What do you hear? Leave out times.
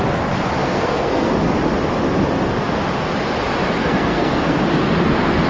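Ocean surf breaking and washing up a sandy beach, a steady rushing wash, with wind rumbling on the microphone.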